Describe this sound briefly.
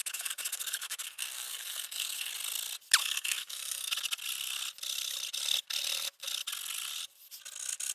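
A dragon rasp files the back of a wooden guitar neck in repeated strokes: a steady rasping scrape with brief pauses between strokes. It is rough-shaping the transition area into a C-shaped neck contour.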